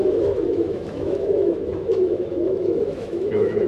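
Several domestic pigeons cooing at once, their low, wavering coos overlapping into a continuous chorus, with a sharp click near the end.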